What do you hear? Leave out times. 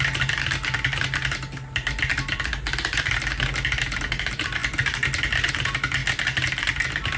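Steady fast typing on a Corne split keyboard with Boba U4T tactile switches lubed with Tribosys 3203, blank SA keycaps, a PETG plate and an acrylic gasket case.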